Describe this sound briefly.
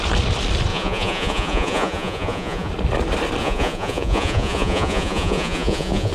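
Mountain bike riding along snowy, muddy singletrack.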